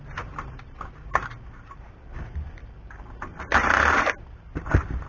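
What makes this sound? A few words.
impact driver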